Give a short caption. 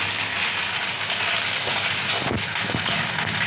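Sliced onions and spice paste frying in oil in a non-stick kadai, sizzling steadily, while a slotted spatula stirs and scrapes them with scattered clicks.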